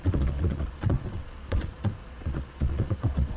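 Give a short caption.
Typing on a computer keyboard: irregular runs of keystroke clicks with a couple of short pauses.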